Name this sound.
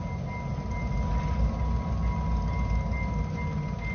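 locomotive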